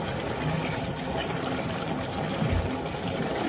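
Chicken liver and kidney pepper masala simmering and sizzling steadily in an open pan as it is stirred with a silicone spatula, the gravy being cooked down dry. A soft low bump about two and a half seconds in.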